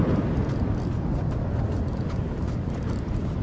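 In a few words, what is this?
surf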